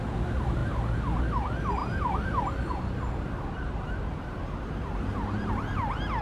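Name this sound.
siren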